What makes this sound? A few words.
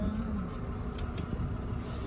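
battery cover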